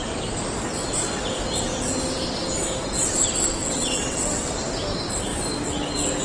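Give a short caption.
Forest ambience: many small birds chirping and calling continually, over a steady high-pitched insect drone and a constant hiss of background noise.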